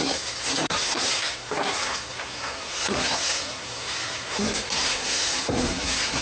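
Plywood subfloor sheet being handled and fitted over the floor joists, giving a series of irregular hollow wooden knocks and scrapes as it bumps the framing and the edge of the old floor.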